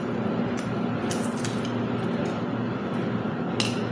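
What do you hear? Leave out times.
Garlic cloves being peeled with a kitchen knife: small irregular clicks and scrapes of the blade against the papery skins, over a steady low hum.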